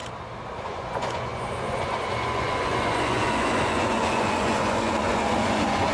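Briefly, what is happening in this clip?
A Lastochka electric multiple unit approaching and running past at speed.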